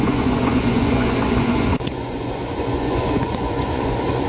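Water at a rolling boil in a pan of hot dogs: a steady bubbling hiss over a low hum. About two seconds in it cuts off abruptly, leaving a duller steady hum with a faint high tone and a few small ticks.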